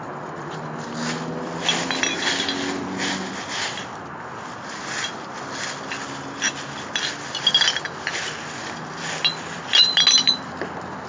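Glass bottles clinking against each other as they are handled and set down on the ground. Light clinks come in scattered groups, and a cluster of sharp ringing clinks about nine and a half seconds in is the loudest.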